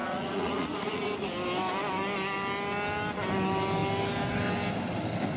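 Two-stroke racing kart engines running at high revs, a high-pitched note that slides gently down, breaks off and is taken up again by another engine twice.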